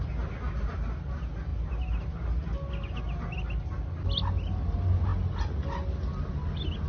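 Ducklings peeping: a scatter of short, high cheeps, busiest about halfway through and near the end, over a steady low rumble.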